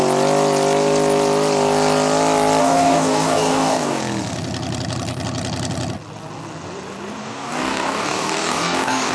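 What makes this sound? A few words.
truck engine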